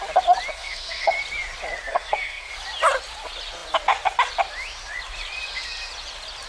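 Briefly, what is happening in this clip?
Chickens clucking.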